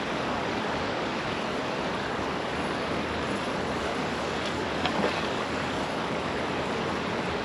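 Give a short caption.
River water rushing steadily over rocks, a constant even hiss.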